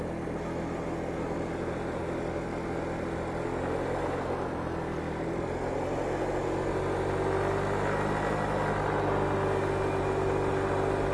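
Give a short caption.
Motor scooter engine running under way.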